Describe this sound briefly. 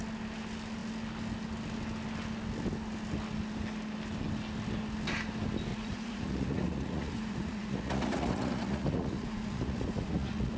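Volvo EC 480E long-reach excavator's diesel engine and hydraulics running under load with a steady hum.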